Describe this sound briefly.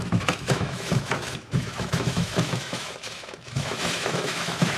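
Light, irregular knocks and clatters mixed with some rustling, as of household objects being handled and moved about.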